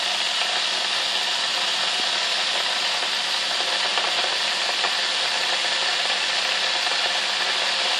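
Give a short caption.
Silvercrest glass electric kettle heating water: a steady hiss of water coming up toward the boil, growing slowly louder.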